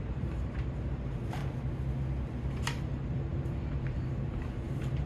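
Sheets of a homemade printer-paper book being handled and turned on a tray table, with a few short crisp rustles and taps, the sharpest about three seconds in. A steady low room hum runs underneath.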